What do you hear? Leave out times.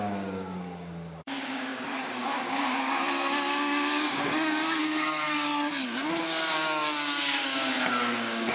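Hillclimb race cars at full throttle, one after another, each engine revving up hard and dropping back as it shifts gear. The sound changes abruptly several times as one car's run gives way to the next.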